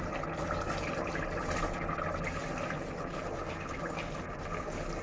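Washed, wet rice and its water being poured from a steel bowl into a pressure cooker of chicken masala: a faint wet pouring and trickling over a low steady hum.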